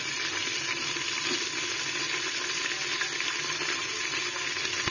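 Sliced onions frying in hot oil with whole spices, a steady sizzle.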